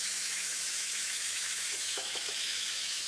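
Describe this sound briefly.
Mahi-mahi fillets sizzling steadily as they sauté in olive oil in a frying pan.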